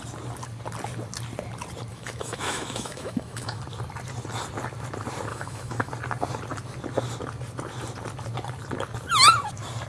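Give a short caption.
Boxer mother dog licking and cleaning her newborn puppy: repeated wet licking, smacking and chewing sounds.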